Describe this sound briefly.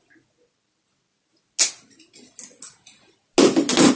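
Plastic Lego bricks being handled and sorted.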